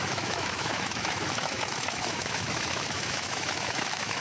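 A burning sugarcane field: fire giving a dense, steady crackle.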